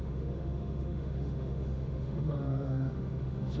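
Steady low rumble of a city bus's engine and road noise, heard from inside the moving bus. About two and a half seconds in, a man's voice holds one drawn-out sound for about a second.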